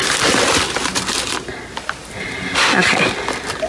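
Paper packaging and crinkle-paper shred rustling and crinkling as hands rummage through a gift box, for about the first second and a half, then a lull.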